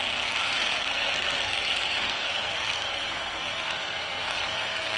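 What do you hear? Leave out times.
A pack of pocket bikes racing, their many small engines revving hard in a dense high-pitched buzz.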